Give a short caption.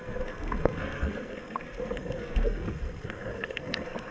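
Muffled underwater sound from a camera held just below the sea surface: water sloshing and gurgling around it.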